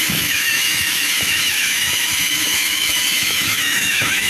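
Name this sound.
toy motor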